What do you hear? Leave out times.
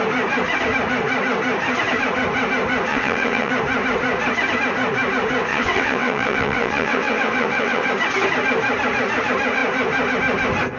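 A truck's engine being cranked for a cold start at about 8 degrees.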